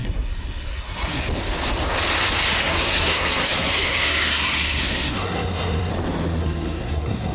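Twin turboprop engines of a Canadair CL-415 water bomber running at high power, with a steady low propeller drone. A loud rushing hiss fills the middle as the plane skims the water, and near the end a high engine whine falls slowly in pitch as the plane passes.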